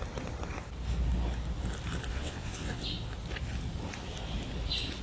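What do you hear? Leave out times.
A soft baked potato bread roll with a cheese filling being torn apart by hand: faint crackling of the crust and soft tearing of the crumb, with scattered small clicks.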